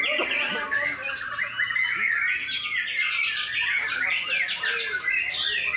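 Many caged white-rumped shamas (murai batu) singing at once, a dense overlapping mix of rapid rising and falling whistles and chirps, broken by a brief dropout just after the start.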